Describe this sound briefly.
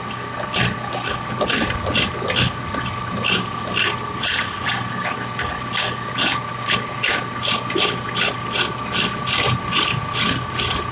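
A hand tool chipping wood out of a wooden airgun stock.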